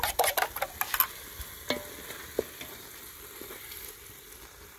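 Beaten eggs poured into a hot aluminium saucepan of cooked vegetables, sizzling softly, with a quick run of clicks and scrapes from the spoon against the metal bowl and pot in the first second or so and a couple of single clicks after.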